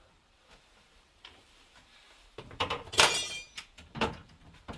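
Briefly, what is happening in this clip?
Metal swivel-seat frame knocking and clanking as it is set down and slid into place on a van's front seat base, in two bursts of clatter.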